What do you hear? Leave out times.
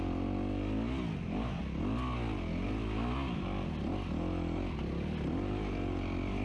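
Dirt bike engine, heard close up from on board, revving up and down continuously as the throttle is worked over rough off-road terrain.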